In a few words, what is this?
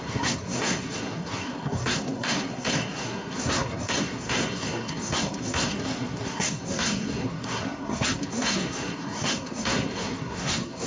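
power hammer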